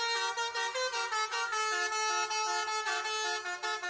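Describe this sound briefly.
Indonesian 'telolet' bus air horn, a multi-trumpet Basuri horn set, played as a tune from a pianika-style keyboard. Several horn tones sound together and change note in quick succession.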